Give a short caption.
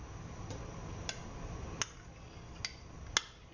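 A metal spoon clinking and tapping against a small glass bowl as soft ghee is scraped out into a stainless steel pot, with about a dozen irregular sharp clinks.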